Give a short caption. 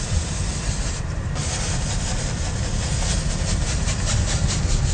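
One-inch oil-painting brush rubbing and sweeping pure white paint across the canvas in quick, repeated strokes, a steady dry scrubbing sound.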